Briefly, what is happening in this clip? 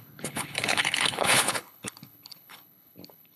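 Handling noise from a phone being picked up and repositioned.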